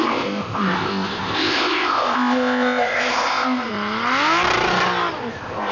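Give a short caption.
Drift cars doing donuts: engines revving hard up and down over and over, with tyres squealing and skidding on tarmac.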